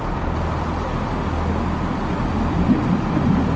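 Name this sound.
diesel railcar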